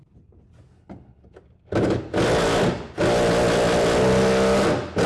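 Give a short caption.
Cordless impact wrench run in four loud bursts, starting and stopping abruptly, as nuts are zipped onto the bolts that secure the engine. Before the first burst there are only faint handling sounds.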